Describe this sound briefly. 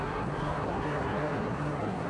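Wind buffeting the microphone over choppy water rushing past a moving boat.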